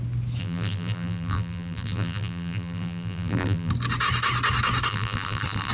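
A small metal jewelry piece is rubbed fast back and forth on a black acid-testing touchstone. After a near-quiet start, a quick run of short scratching strokes begins about three and a half seconds in. The piece is being scratched to leave a streak for the acid test for sterling silver.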